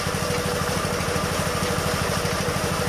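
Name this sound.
diesel engine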